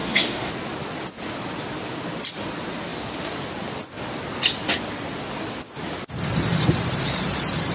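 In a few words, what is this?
bird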